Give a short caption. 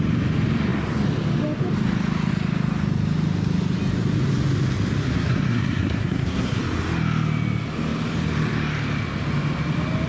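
Street traffic: motorbike and car engines running steadily close by, with scooters passing.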